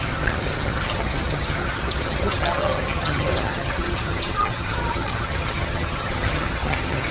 泰雅商號, 大同鄉崙埤村 - Rainy Day
In a small shop doorway, Rainy Day, Thunderstorm, Small village, Traffic Sound, At the roadside
Sony PCM D50+ Soundman OKM II